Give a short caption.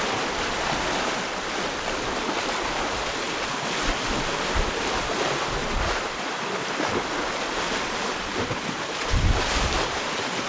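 Water rushing and splashing along the hulls of a sailing catamaran moving through choppy sea.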